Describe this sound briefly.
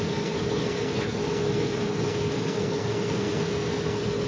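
Barge's cobblestone-unloading conveyor machinery running steadily with a constant low hum, over a continuous rattle of river stones sliding down the chute onto the conveyor.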